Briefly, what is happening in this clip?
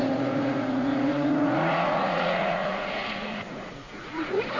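Rally car engines on a gravel stage. One car holds a steady, slowly climbing engine note as it drives away and fades.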